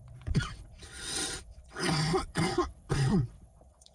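A man coughing after a hit from a THC vape cartridge: a short cough, a breathy exhale about a second in, then three harsher coughs close together.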